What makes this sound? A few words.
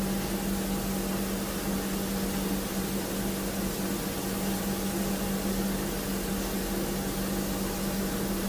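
machine hum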